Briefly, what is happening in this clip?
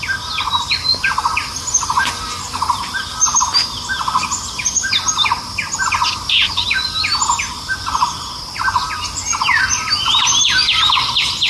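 Several wild birds calling at once.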